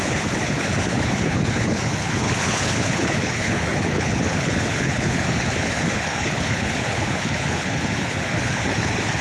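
Caspian Sea surf breaking and washing in over a shingle shore, a steady wash of noise with wind rumbling on the microphone.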